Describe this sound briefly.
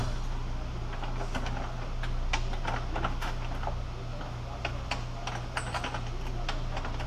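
Wooden panels of a tobacco baling box being handled and fitted together, giving scattered knocks and clacks.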